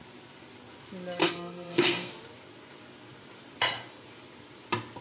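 Aluminium pressure cooker and its lid clanking: four sharp metallic knocks with a brief ring, the loudest about two seconds in.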